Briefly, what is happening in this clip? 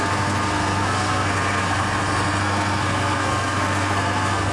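KhTZ-17221 tractor's diesel engine running steadily.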